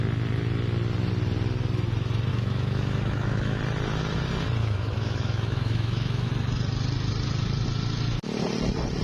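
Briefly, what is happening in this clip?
Truck engines running and pulling away in passing street traffic, their pitch rising and falling as they accelerate, over road and tyre noise.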